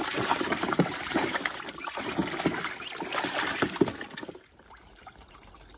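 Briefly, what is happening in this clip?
Australian wood duck ducklings giving short high peeps and splashing in a shallow plastic paddling pool as they swim and bathe.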